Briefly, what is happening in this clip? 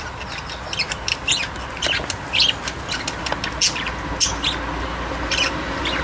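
Small birds chirping, many short high chirps scattered irregularly throughout, over a faint steady outdoor background.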